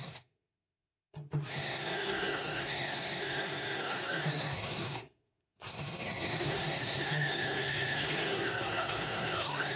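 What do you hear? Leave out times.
Cordless drill with a step drill bit cutting a bolt hole through a sheet-steel TV mount bracket.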